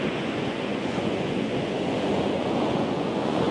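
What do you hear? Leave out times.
Pacific Ocean surf breaking on a beach.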